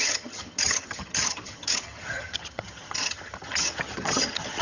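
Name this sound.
ratchet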